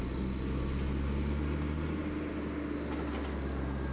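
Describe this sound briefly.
Heavy tractor diesel engines running steadily under load, among them a Fendt 820 Vario hauling a dumper trailer of earth.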